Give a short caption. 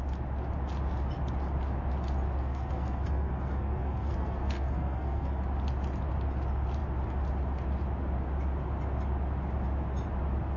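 Steady in-flight cabin noise of a Boeing 737 MAX 8 in cruise: the rush of airflow and the drone of its CFM LEAP-1B engines, with a deep steady hum underneath.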